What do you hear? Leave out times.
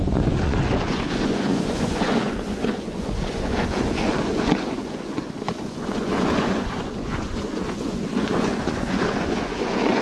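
Rushing noise of a snowboard run: wind buffeting an action camera's microphone over the hiss of the board sliding on snow. It swells and eases unevenly through the run.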